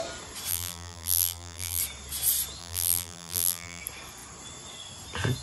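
Wide-angle conversion lens being screwed by hand onto a Sony ZV-1's lens adapter: a run of short, faint scraping rasps, about two a second, as the barrel is twisted, then a single dull knock near the end.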